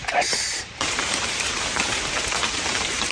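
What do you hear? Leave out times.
Raindrops pattering on wet forest leaves and ground.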